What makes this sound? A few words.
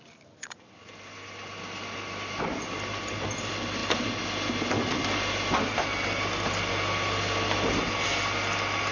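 truck engine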